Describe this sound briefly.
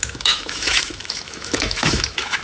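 Seafood being tossed in thick sauce with a black spatula in a stainless steel bowl: irregular knocks and scrapes of the spatula and shells against the metal, a few sharp clacks among them.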